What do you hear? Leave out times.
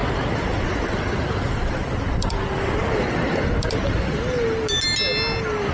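Busy beach ambience: voices of many people at a distance over a steady wash of surf and wind on the microphone.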